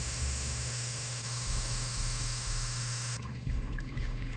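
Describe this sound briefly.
Kitchen faucet running, its stream splashing into a glass coffee carafe as it fills.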